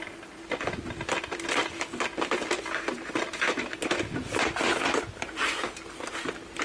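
Plastic DVD cases clicking and scraping against each other as one is slid back into a tightly packed rack and the next is handled. A run of light clicks and rustles, loudest about four and a half seconds in.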